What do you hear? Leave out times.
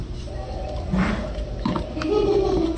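A cardboard box lid being handled and picked at, with a few soft clicks and taps.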